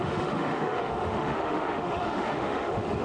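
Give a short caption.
Steam-hauled passenger train passing close by at speed.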